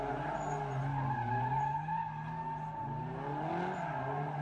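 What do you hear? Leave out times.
Two drift cars sliding in tandem, tires squealing in a steady high howl while their engines rev up and down under the throttle.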